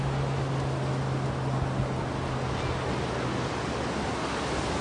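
Surf breaking and washing up the beach as a steady rush of noise, with a low steady hum underneath that fades out about four seconds in.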